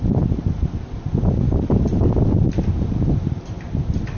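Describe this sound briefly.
Colored pencil scribbling quickly back and forth on paper on a desk.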